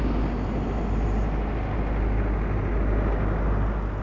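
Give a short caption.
A steady low rumbling noise with no clear pitch or rhythm.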